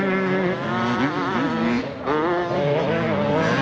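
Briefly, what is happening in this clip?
Two-stroke motocross motorcycles racing, their engines revving up and falling back as the riders work through the turns and jumps.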